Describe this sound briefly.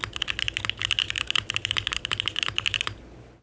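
Typing on a Bakeneko mechanical keyboard with a polycarbonate plate and OP Black switches, lubed with 205g0 and fitted with 0.15 mm switch films.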